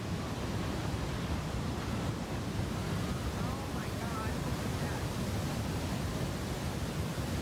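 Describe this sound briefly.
Niagara Falls pouring onto the rocks below: a steady, unbroken rush of falling water heard close to the plunge.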